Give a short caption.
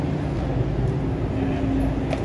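Steady low rumble of city traffic.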